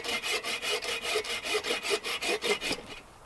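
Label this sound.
hand saw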